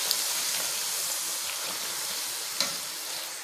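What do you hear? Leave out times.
Bhatura dough deep-frying in hot oil in a steel pot.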